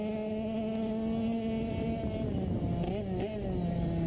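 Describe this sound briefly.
Motocross dirt bike engine revving hard, heard close up from the rider's helmet, its pitch climbing and dropping again and again as it is throttled through the race.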